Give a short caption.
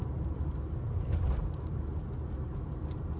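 Road noise heard inside a moving car on a wet road: a steady low rumble and tyre hiss.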